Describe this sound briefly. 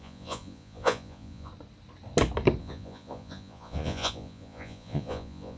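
Close-up chewing of a chocolate-coated snack bar, with scattered clicks and knocks from handling.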